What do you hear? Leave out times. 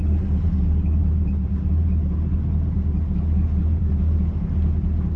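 The 160 hp Chris-Craft V8 of a 1962 Riva Florida runabout running at low revs just after a cold start.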